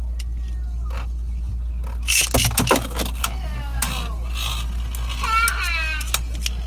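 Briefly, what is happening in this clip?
Beyblade spinning tops launched into a plastic stadium.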